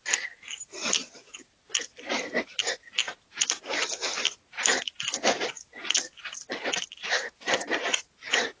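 Soft, irregular scuffs and rustles, several a second, from people doing a stepping exercise: feet tapping in alternation and clothes moving.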